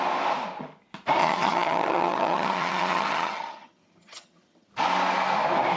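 Hand-held immersion blender motor running in a tall cup of chocolate smoothie, switched off about half a second in, given a short burst, run again for about two seconds, stopped for about a second, then started again.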